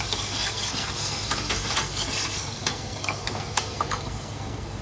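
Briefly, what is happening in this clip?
Steel spatula stirring and scraping thick upma around a steel kadai, over a steady sizzle.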